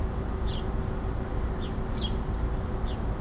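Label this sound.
bird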